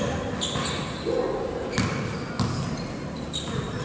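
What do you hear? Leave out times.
Basketball game play on a hard indoor court: the ball bouncing and players' quick footsteps, with scattered shouts, echoing in a large gym.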